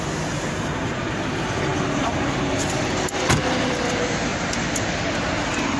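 Steady rumble of vehicle and traffic noise, with a single sharp thump about three and a half seconds in.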